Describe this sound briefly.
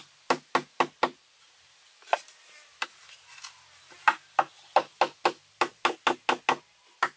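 Sickle knife chopping and knocking on hollow bamboo poles.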